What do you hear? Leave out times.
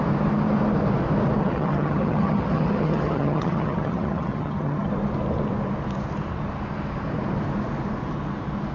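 A steady low mechanical hum runs throughout.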